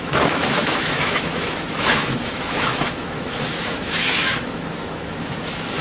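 Fabric rustling as hands smooth and spread it flat on a table, in a few brief swishes, the longest about three and a half seconds in.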